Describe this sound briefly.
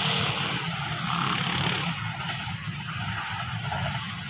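A passenger train hauled by a CC 206 diesel-electric locomotive passing at speed.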